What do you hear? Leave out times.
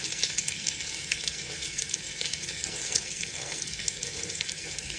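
Steady rain pattering on a window pane: a dense hiss of fine drop taps, with a few sharper single drop hits standing out now and then.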